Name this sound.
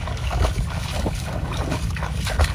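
water splashing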